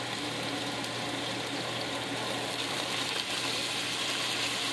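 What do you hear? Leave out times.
Steady hum of a kitchen fan together with the hiss of goat meat frying in hot oil in a pot.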